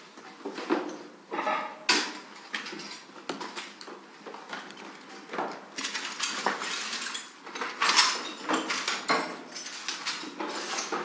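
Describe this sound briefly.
Footsteps crunching over broken wooden boards and rubble, loose planks and debris knocking and clattering underfoot.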